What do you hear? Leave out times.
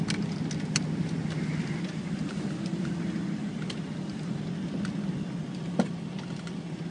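Car engine running with a steady low hum, heard from inside the cabin, with a scattering of sharp clicks.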